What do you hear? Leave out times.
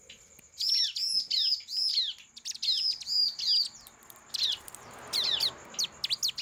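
Bar-winged prinia (ciblek) singing loudly: fast runs of high, sharp chirps repeated in bursts with short pauses between them.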